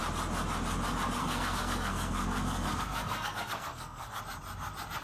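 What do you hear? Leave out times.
A telehandler's diesel engine working under load as it rocks the truck back, with a fast, even rasping rhythm as the truck's long-seized engine is dragged round in gear.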